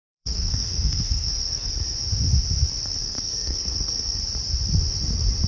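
Insects, crickets or similar, trilling in one steady high-pitched drone, with a low uneven rumble underneath; the sound starts and cuts off abruptly.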